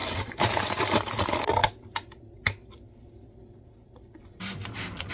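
Plastic zip-top freezer bags crinkling as frozen packages are handled and shifted inside a freezer. A quieter stretch in the middle holds a few sharp clicks and knocks.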